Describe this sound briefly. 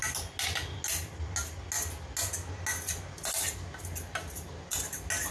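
Irregular metallic clicks and scrapes from a stainless-steel mixer-grinder jar as ground moong paste is scraped out of it into a bowl, over a steady low hum.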